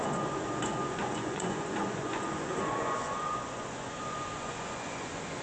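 Bridgeport EZ-Trak CNC mill's axis drive jogging the table, heard as a faint steady whine with a few light ticks over a low hum; the spindle is not running.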